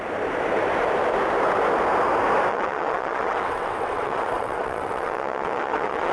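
Ocean surf breaking and washing up a beach, a steady rush of waves that swells again about five seconds in.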